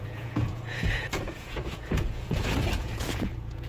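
A series of knocks and clunks as a person climbs into a tractor cab and handles its controls, with a steady low hum underneath.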